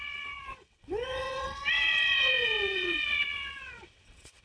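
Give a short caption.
Cats yowling: about five long, drawn-out meows, some overlapping.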